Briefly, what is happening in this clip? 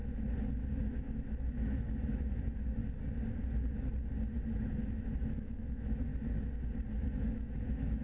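John Deere S680 combine running steadily while harvesting corn, heard from inside the cab: a constant low drone of the engine and threshing machinery.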